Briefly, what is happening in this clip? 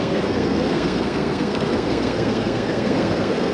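Mountain creek rushing over rocks and riffles.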